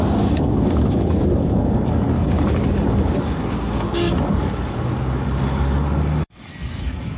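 Road and engine noise inside a moving car's cabin, with a brief horn toot about four seconds in. The sound cuts off abruptly near the end, leaving a much quieter background.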